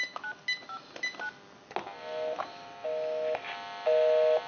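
GE 27909 cordless telephone dialing: a quick run of touch-tone digit beeps, then a click about two seconds in. After the click comes the two-tone busy signal, on for half a second and off for half a second, showing that the called line is busy.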